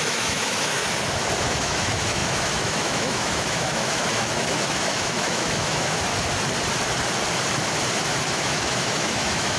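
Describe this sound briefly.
Steady rush of water pouring over a small concrete weir into the pool below.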